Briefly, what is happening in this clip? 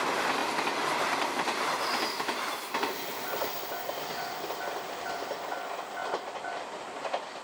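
381 series electric limited-express train running by, its wheels clicking over the rail joints.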